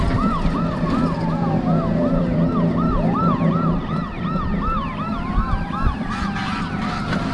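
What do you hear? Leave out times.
Several fire engine sirens sounding at once over the steady drone of a truck engine.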